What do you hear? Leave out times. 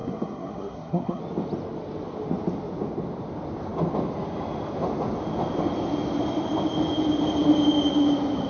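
Meitetsu electric train running past.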